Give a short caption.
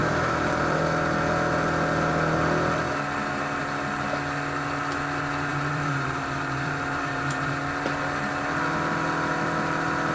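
Vertical milling machine running steadily.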